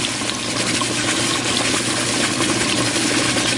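Flour-coated chicken pieces deep-frying in hot oil in a pot: a steady, dense crackling sizzle of vigorously bubbling oil, with a steady low hum beneath it.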